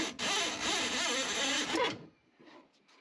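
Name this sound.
drain tool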